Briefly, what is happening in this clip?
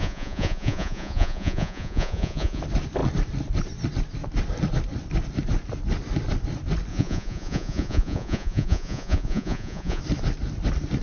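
A runner's own rapid footfalls on a dirt and leaf trail, heard close up through a camera carried at a run, with steady rumble and rustle from the jostled camera.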